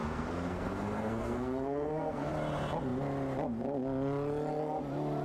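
Motorcycle engine accelerating hard, its note climbing and dropping briefly twice as it shifts up, about two and three and a half seconds in, then holding and slowly falling as it eases off.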